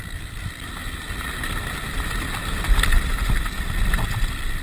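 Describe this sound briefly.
Wind buffeting the microphone over the rumble and rattle of a rigid 29er mountain bike rolling on a rough gravel road.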